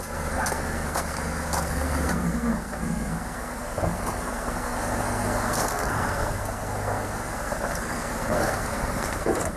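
Pickup truck engine idling, a steady low hum, with scattered light clicks and knocks over it.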